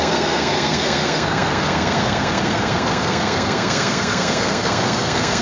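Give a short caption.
Kurganets-25 tracked armoured vehicles driving past in a column: a loud, steady din of engines and tracks.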